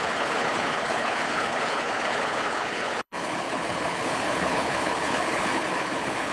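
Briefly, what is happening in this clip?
Fire engine's diesel engine idling with a steady drone.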